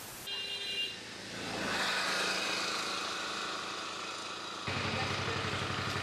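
Hiss, then outdoor background noise; about four and a half seconds in, a small engine cuts in, running steadily at idle with a low, even hum.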